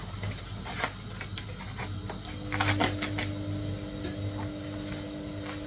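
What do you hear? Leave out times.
Scattered light clicks and crinkles of hands struggling to open a packaged seasoning container.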